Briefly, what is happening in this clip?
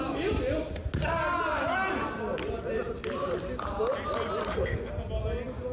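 A football being struck on an artificial-turf pitch.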